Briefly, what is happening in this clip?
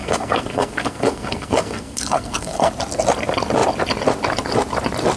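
Close-miked chewing of a mouthful of gochu japchae: soft, wet mouth sounds full of small rapid clicks and smacks.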